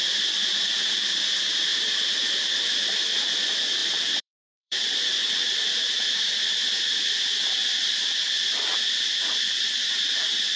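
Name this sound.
insects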